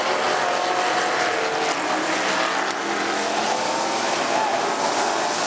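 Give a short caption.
Several dirt-track race cars running around the oval together, their engine notes overlapping and rising and falling continuously as they accelerate and ease off.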